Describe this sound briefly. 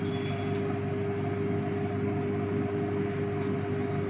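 Samsung convection microwave oven running on full microwave power, a steady hum from its fan and magnetron.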